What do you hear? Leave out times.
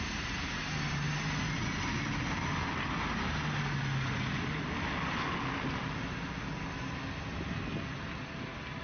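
Volgabus city bus driving past and pulling away.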